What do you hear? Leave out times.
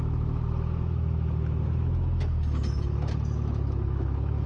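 Treefarmer log skidder's diesel engine running steadily while it drags a chained hitch of logs.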